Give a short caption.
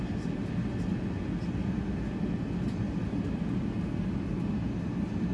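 Steady cabin noise of an Airbus A380 in cruise flight: an even, low rush of engine and airflow noise that holds the same level throughout.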